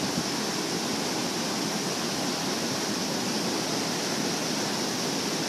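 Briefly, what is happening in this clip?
River water pouring over a low dam or weir into churning white water below: a loud, steady rushing roar that holds even throughout.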